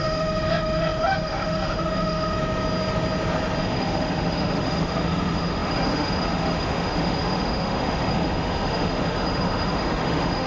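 Helicopter heard from inside the cabin in flight: a loud, steady drone of engine and rotor with a thin, even whine over it.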